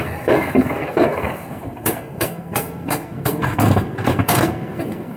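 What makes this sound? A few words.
roller coaster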